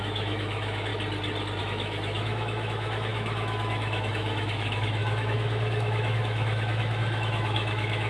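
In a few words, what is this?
tractor engine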